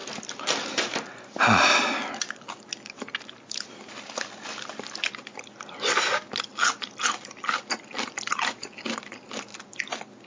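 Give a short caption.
Close-miked crunching and chewing of Korean market-style fried chicken: the crisp fried coating crackles in many sharp crunches with each bite, with a few louder bursts.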